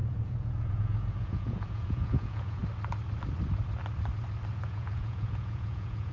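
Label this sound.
car engine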